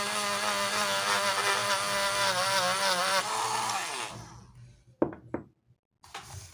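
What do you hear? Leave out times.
Small handheld rotary tool running a felt polishing wheel on the stainless steel parts of a stethoscope.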